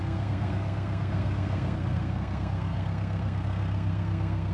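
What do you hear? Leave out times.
Case 580K backhoe loader's diesel engine running steadily at low revs while the machine moves slowly on gravel.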